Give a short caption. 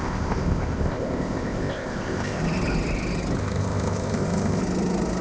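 Go-kart engines running, their pitch rising and falling with the throttle over a loud, dense rumble of noise.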